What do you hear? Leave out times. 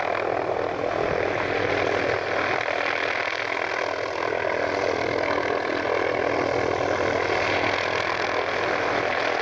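Light utility helicopter hovering in place: steady rotor and engine noise with a constant whine.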